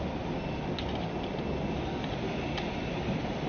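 Steady machinery noise with a few light clicks, and a thin high whine that starts a little before halfway.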